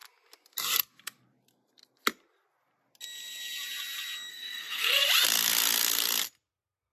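Cordless impact wrench running a nut down on a strut's top mount: the motor spins freely for about two seconds, then hammers for about a second as the nut tightens, stopping abruptly. A few sharp clicks of the tool and socket being handled come before it.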